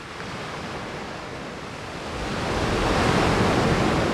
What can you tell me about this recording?
Soundscapes > Nature
250730 061119 PH Ocean waves at White Beach
Ocean waves at White Beach, Puerto Galera. I made this recording in the morning, from the terrace of an hotel located at White Beach, a beautiful sand beach located in the surroundings of Puerto Galera (Oriental Mindoro, Philippines). In the background, one may slightly hear some distant voices. Recorded in July 2025 with a Zoom H5studio (built-in XY microphones). Fade in/out applied in Audacity.